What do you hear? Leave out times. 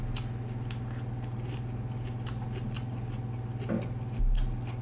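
Raw red bell pepper being bitten and chewed close to the microphone: irregular crisp, wet crunches, with a few dull low thumps, over a steady low hum.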